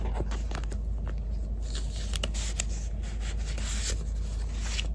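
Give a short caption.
Paper and card rustling and sliding as hands pull tags, cards and sticker bundles out of the pockets of a handmade junk journal and leaf through them.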